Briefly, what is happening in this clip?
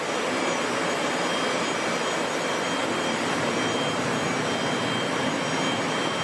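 GE LM2500 aeroderivative gas turbine running at low power while warming up.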